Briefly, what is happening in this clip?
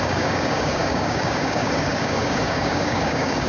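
Small backyard waterfall running steadily, water splashing down a short cascade of rocks into a pond.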